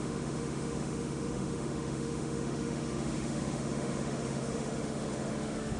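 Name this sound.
electric train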